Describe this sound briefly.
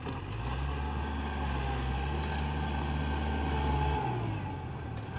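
Kubota L5018 tractor's diesel engine running steadily while its front dozer blade pushes soil. The engine note drops and climbs back several times.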